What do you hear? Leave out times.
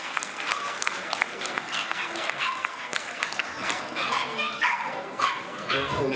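Audience clapping in a large hall while miniature bull terriers are led around the ring.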